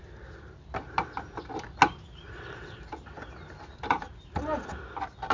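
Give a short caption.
Small screwdriver prying a pin-grid-array processor out of its socket on a circuit board: a scattered series of sharp clicks and light scraping as the chip works loose.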